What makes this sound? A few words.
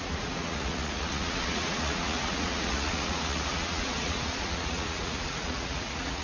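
rain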